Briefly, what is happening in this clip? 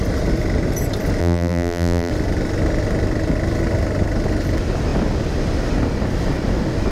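Motorcycle engine running steadily at cruising speed, about 55 to 70 km/h, under a steady rush of wind and road noise.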